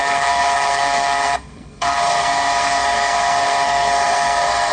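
Arena goal horn sounding for a goal in long, steady blasts, heard through a TV speaker, with a short break about one and a half seconds in.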